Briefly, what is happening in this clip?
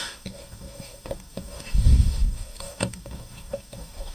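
Chalk writing on a blackboard: a run of short taps and scrapes as the chalk forms letters.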